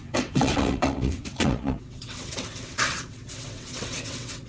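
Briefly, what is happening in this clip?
An extendable shower curtain rod being twisted and handled.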